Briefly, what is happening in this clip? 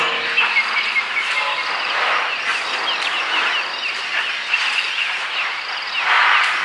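Early-morning outdoor ambience in the bush: a dense chorus of small birds and insects chirping, with a faint high pip repeating at an even pace.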